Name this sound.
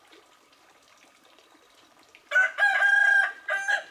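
rooster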